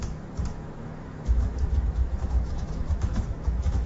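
Keys on a computer keyboard being typed in quick runs, with a short pause about a second in.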